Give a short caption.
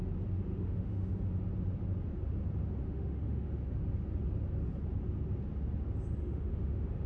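Steady low rumble of a car's engine and tyres on the road, heard from inside the cabin while driving.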